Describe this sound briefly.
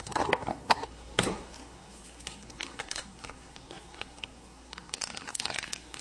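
Kitchen food-prep handling: a spatula scraping thick filling in a steel mixing bowl and a plastic piping bag crinkling as it is filled, with scattered clicks and crackles.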